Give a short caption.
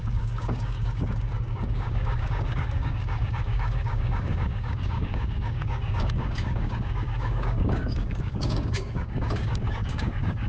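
Hunting hounds panting rapidly in a metal dog box on a pickup, worn out after a chase and a fight with a coyote. The truck's engine runs underneath, with scattered clicks and rattles.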